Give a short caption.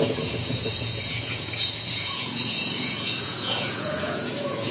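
Crickets chirring in a steady high-pitched chorus, with irregular lower shuffling and handling sounds underneath.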